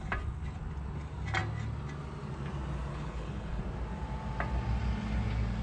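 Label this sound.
brake shoe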